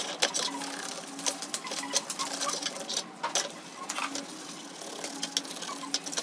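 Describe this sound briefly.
A stiff brush scrubbing a dirty laptop logic board and keyboard in short, scratchy strokes.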